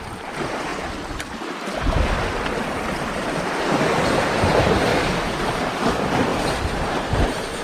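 Small sea waves washing and splashing against shoreline rocks, swelling about halfway through, with some low wind rumble on the microphone.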